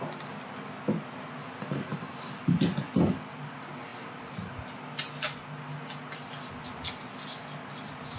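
Computer mouse clicks and keyboard taps, a run of sharp clicks in the second half, over a steady low electrical hum. A few dull low thumps come about two and a half seconds in and are the loudest sounds.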